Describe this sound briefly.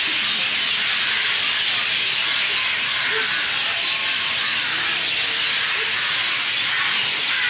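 A dense chorus of many birds chirping at once in the trees, a steady unbroken din with no single call standing out.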